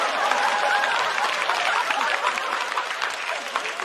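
Studio audience applauding, dying down toward the end.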